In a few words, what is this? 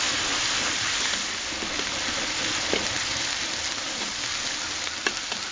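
frying food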